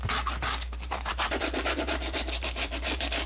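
Hand-held 60-grit sandpaper scrubbing rapidly back and forth over a rubber boot sole, many quick scratchy strokes, roughing up the rubber so the shoe-repair glue will bond.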